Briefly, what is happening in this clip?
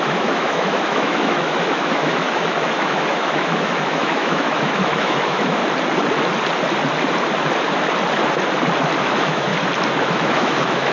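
Shallow, clear river flowing over a stony bed: a steady rush of water.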